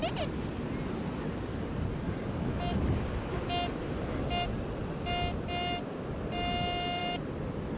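Metal detector beeping as its coil is swept over beach sand: short beeps at one steady pitch about once a second, a quick double beep, then one longer beep near the end. The beeps are the detector signalling a buried metal target.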